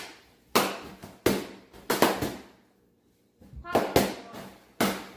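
Latex balloons popped one after another with barbecue skewers: about eight sharp bangs, each with a short echo of the room, with a pause around the middle.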